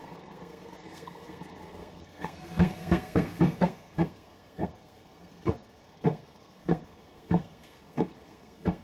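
Hand-held spark igniter clicking over and over at the propane burner of a coffee-can furnace, trying to light it: a quick run of clicks about two seconds in, then about one and a half clicks a second.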